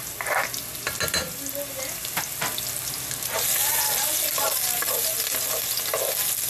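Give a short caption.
Diced onions sizzling in hot olive oil in a nonstick pan.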